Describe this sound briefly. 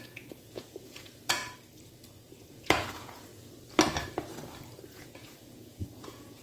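A plastic spoon stirring small tube pasta in a metal pot, knocking and scraping against the pot several times.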